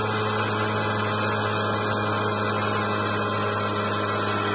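Small electric air compressor running with a steady, even hum, its motor under load and drawing about 1,000 watts.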